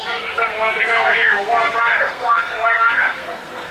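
A man's voice talking throughout, the race announcer calling the moto, with the words not made out.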